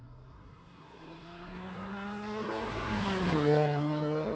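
Toyota GR86's naturally aspirated 2.4-litre flat-four engine accelerating hard as the car drives past, its note climbing steadily. About three seconds in the pitch drops as the car sweeps by, loudest just after, with tyre and rushing air noise.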